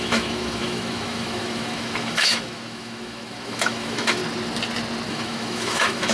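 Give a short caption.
Plastic clicks and knocks from handling a toy cash register.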